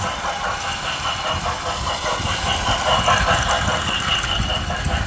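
Toy steam locomotive set running past along its plastic track: a steady clattering rattle of the small motor, gears and wheels, with a low rumble underneath.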